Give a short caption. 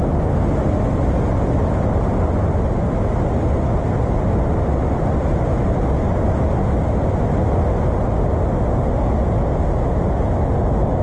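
Piper Arrow single-engine light aircraft's engine and propeller droning steadily in flight, heard from on board, loud and unchanging.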